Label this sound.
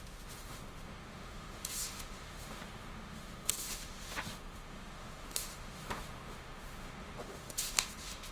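book pages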